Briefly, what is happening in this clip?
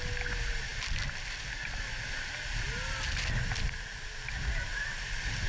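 Waterfall of many thin streams pouring into a shallow pool: a steady rush of falling water with a deep rumble beneath it, broken by a few sharp ticks.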